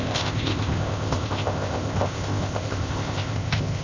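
Single-cylinder diesel engine of a công nông farm tractor running steadily at low speed with an even, fast chugging throb.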